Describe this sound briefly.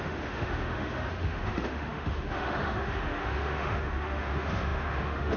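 Volvo L150H wheel loader's diesel engine running under load as the machine works over rubble.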